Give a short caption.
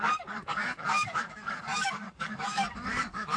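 A flock of geese honking over and over, many calls overlapping.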